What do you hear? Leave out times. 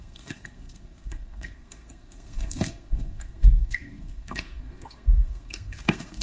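European goldfinch bathing in a shallow stainless-steel dish of water: wing-fluttering splashes in several short bursts.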